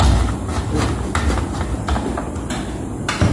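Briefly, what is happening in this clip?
Irregular clicks and knocks of a microwave oven control board's hard plastic case and hand tools being handled and fitted together on a workbench.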